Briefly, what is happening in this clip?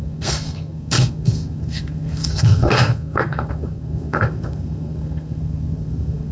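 A deck of tarot cards being riffle-shuffled.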